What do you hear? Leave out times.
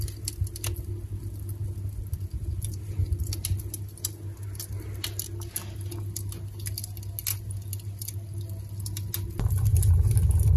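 Wood fire crackling and popping with sharp irregular snaps over a low rumble of burning.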